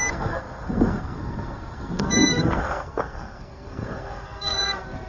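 Drone remote controller beeping during return-to-home: three short, high beeps at an even interval of about two and a half seconds, over faint background hiss.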